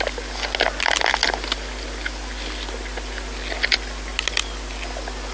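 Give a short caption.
Spotted hyena crunching buffalo bones close up: irregular sharp cracks and crunches in clusters.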